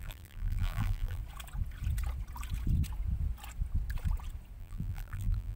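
Hands groping and squelching in wet mud, with irregular small wet splats and slaps over a low, uneven rumble.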